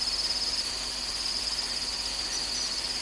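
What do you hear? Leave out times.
Crickets trilling steadily in the night bush.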